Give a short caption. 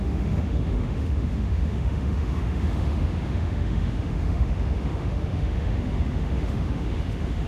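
Steady outdoor background noise: a constant low rumble with a fainter hiss over it, with no distinct event standing out.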